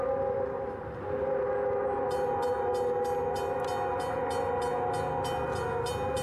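Lead GE locomotive of a loaded BNSF coal train sounding its air horn in a long steady chord, with a short break about half a second in, as it approaches a grade crossing. From about one and a half seconds in, a railroad crossing bell rings steadily at about three strikes a second.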